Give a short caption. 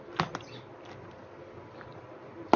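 Metal spoon stirring macaroni salad in a clear plastic container: irregular sharp clicks and taps as the spoon knocks against the container's sides, about a dozen of them.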